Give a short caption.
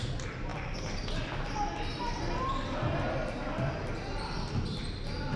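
Basketball game in a large gym with a hardwood floor: a ball bouncing and players moving on the court, under indistinct chatter and calls from players and spectators, all echoing in the hall.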